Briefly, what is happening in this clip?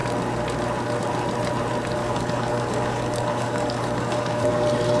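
Steady hum of a kitchen machine's motor.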